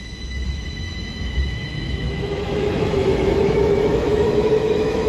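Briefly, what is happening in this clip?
A Stockholm metro C20 train leaving the platform.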